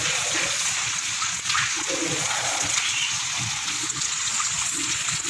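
Meat pieces sizzling steadily in a frying pan with garlic, onion and chili as they finish cooking in their seasoning.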